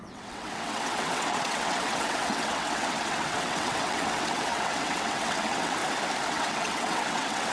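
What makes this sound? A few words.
river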